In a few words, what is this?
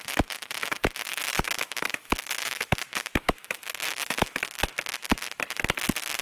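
fireworks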